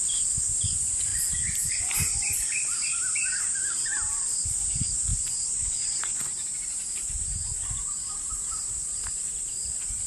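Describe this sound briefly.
Outdoor evening ambience: a steady, high-pitched insect chorus, with birds calling in groups of quick repeated notes several times, and occasional low rumbles on the microphone.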